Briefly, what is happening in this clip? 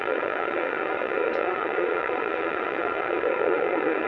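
CB radio tuned to 27.285 MHz AM playing a steady hiss of static through its speaker.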